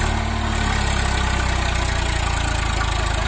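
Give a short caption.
Swaraj 855 tractor's three-cylinder diesel engine revving up and down a few times.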